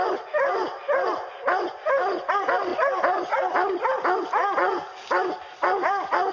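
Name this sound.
hounds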